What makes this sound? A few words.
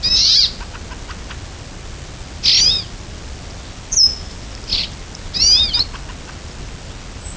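animal call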